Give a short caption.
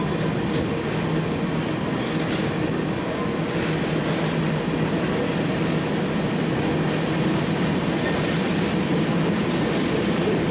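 Covered hopper cars of a freight sand train rolling past: a steady, loud rumble of steel wheels on rail, with occasional clicks and faint wheel squeal.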